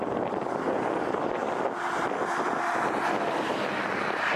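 Wind rushing over the microphone in a steady noisy roar, with a car passing close on the highway near the end.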